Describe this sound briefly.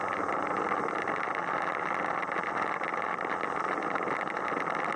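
Motorcycle riding along a road as heard from a camera mounted on it: steady engine and wind rush.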